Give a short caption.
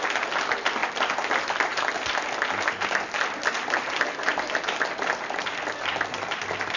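Audience applauding.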